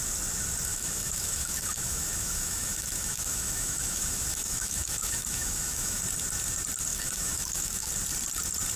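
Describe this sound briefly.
Long rainstick standing on end, its fill trickling down inside in a faint, continuous patter of tiny ticks, like light rain.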